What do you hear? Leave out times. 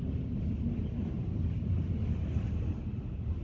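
BNSF freight train's covered hopper cars rolling past below: steady wheel rumble with scattered clicks and wheel squeals.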